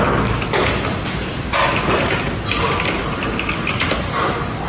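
Irregular light clicks and taps, with a short slurp of instant noodles from chopsticks near the end.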